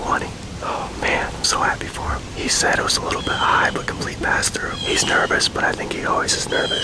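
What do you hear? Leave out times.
A man whispering in a low, breathy voice, with a few short high chirps and light clicks between his words.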